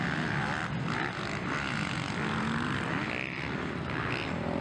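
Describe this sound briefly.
Several motocross dirt bikes racing on a dirt track, their engines revving up and down in rising and falling whines as they accelerate, shift and pass close by.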